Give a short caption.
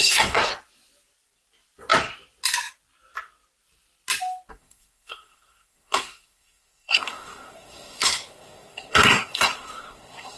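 Metal spoon and chopsticks clinking and tapping against ceramic bowls, and bowls being set down on a table, in many short separate clinks and knocks.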